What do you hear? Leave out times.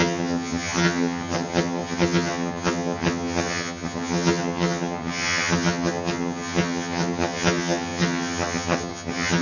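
Xplode Ti-Thunder HDD-02, a 150-shot salute cake, firing in rapid succession.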